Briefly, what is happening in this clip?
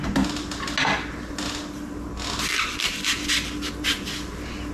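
Kitchen knife cutting and scraping the seeds out of a yellow summer squash: a run of short, crisp slicing and scraping strokes, with a few light knocks.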